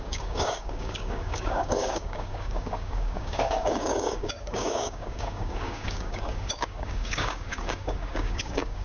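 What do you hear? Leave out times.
Close-miked eating: irregular chewing, mouth clicks and smacks, with a steady low hum underneath.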